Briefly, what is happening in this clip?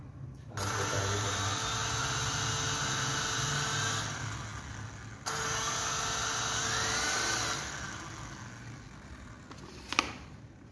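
Small electric rotor motors of toy remote-control helicopters whining as the rotors spin, the pitch shifting up and down with the throttle.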